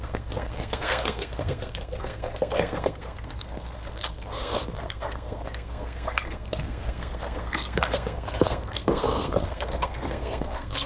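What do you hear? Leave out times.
A person chewing and biting food: short, irregular mouth and eating noises over a steady low hum.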